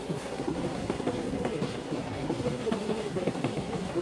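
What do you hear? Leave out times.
Container freight train of flat wagons rolling steadily past, with a continuous rumble of wheels on rail and a clickety-clack over the rail joints. Several brief high-pitched wheel squeals come and go.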